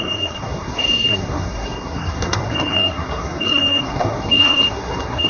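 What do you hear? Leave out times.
Heavy-haulage truck's reversing alarm.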